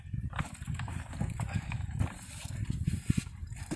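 Rustling and scattered light clicks and knocks as a dog's tether is clipped on and a man climbs onto the ATV, over a low uneven rumble.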